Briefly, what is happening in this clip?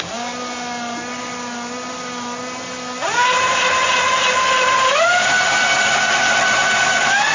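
Electric drive motor of a kids' Razor quad, run from a new 500 W controller on a 52 V battery, whining as the throttle is worked.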